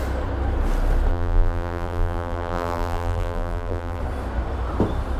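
Road traffic noise: a steady low rumble that swells for a second or two about one and a half seconds in.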